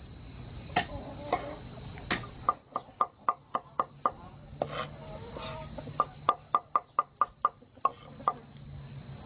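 Cleaver chopping garlic on a wooden cutting board: sharp knocks of the blade on the board. A few spaced strokes come first, then two quick runs of about four to five chops a second.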